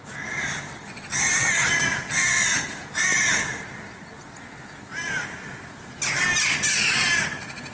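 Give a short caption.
A flock of crows cawing, short harsh calls coming one or two at a time in loose runs.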